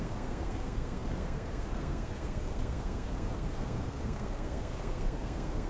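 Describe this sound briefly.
Steady recorded rain ambience with a deep, even rumble underneath, continuous and without distinct thunderclaps.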